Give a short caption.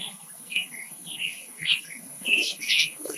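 Small birds chirping.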